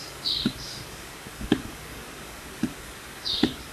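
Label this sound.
computer mouse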